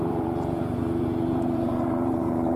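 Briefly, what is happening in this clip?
Light helicopter flying overhead.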